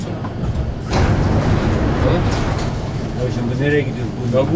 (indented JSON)
{
  "title": "Université Rennes, Rue du Recteur Paul Henry, Rennes, France - Métro Villejean Université",
  "date": "2010-02-02 19:00:00",
  "latitude": "48.12",
  "longitude": "-1.70",
  "altitude": "47",
  "timezone": "Europe/Paris"
}